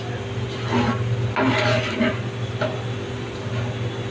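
Spatula stirring a thick, saucy bean curry in a metal pan: soft wet stirring with a few short scrapes and knocks against the pan, about one and a half seconds in, near the middle and just before the end, over a steady low hum.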